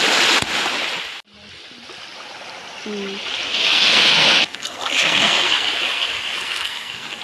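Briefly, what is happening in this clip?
Sea water splashing and washing.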